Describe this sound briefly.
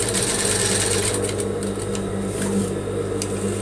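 Industrial sewing machine stitching bias binding along a fabric edge, running in spells.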